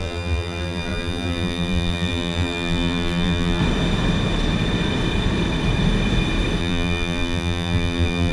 Arrivals and departures of tramcars in the Tramtunnel.
Recorded as part of The Hague Sound City for State-X/Newforms 2010.
The Hague, The Netherlands, 19 November 2010